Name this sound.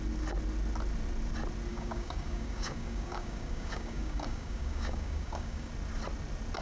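trading cards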